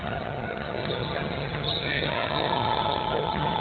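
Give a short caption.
Basketball court sound: a ball dribbled on a hardwood floor, with sneakers squeaking in short high bursts a few times and players' voices calling out.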